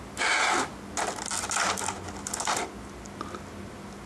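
Handling noise from small plastic toy parts and a clear plastic blister tray: a loud crackle about half a second in, then a run of quick clicks and rustles for about two seconds as a hand piece is fitted onto the action figure's wrist.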